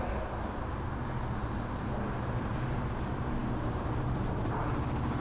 1965 Main Street, VIVO Media Arts Centre, Preparing the Gallery
Preparing the small gallery at VIVO. Recorded from the large studio, facing Main Street